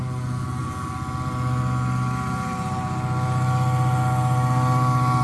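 Truck-mounted mosquito fogger passing close while spraying: its engine and blower drone steadily on one pitch. The drone grows louder about one and a half seconds in and is loudest near the middle to end as the truck goes by.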